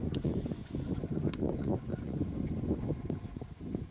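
Wind buffeting the camera's microphone: an uneven, gusting low noise.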